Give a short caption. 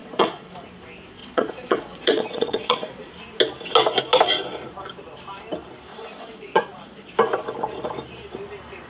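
A knife cutting a scrambled-egg patty in a bowl: irregular sharp clinks and taps of the blade against the bowl, some in quick clusters, over a faint low steady hum.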